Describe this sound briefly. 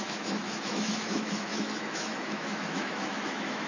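Red crayon rubbed back and forth on drawing paper to shade a border, a steady rasp made of many quick strokes.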